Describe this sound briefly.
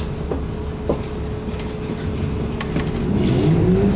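Isuzu Erga Hybrid city bus heard from inside the cabin: its 6HK1 diesel and hybrid electric motor hum steadily at a standstill.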